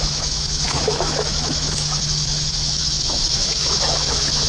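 Fast, flood-swollen river water rushing past a sit-on-top kayak in a steady hiss, with a few light splashes about a second in.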